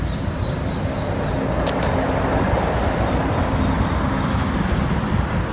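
Road traffic: a motor vehicle running past, its engine and tyre noise a steady rumble that swells a little around the middle.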